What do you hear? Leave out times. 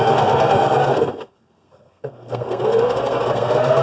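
Electric sewing machine running a zigzag stitch, its motor whirring steadily.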